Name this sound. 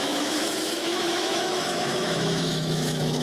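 race truck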